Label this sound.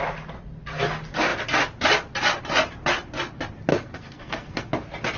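scraping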